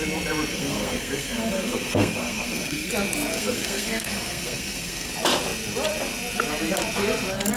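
Defibrillator monitor's built-in strip printer running as it feeds out an ECG rhythm strip: a steady motor whine with a few clicks. The whine stops just before a sharp knock near the end.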